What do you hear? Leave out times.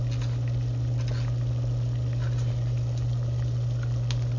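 A pot of water with chopped vegetables at a rolling boil, bubbling steadily under a loud, steady low hum, with a few faint clicks.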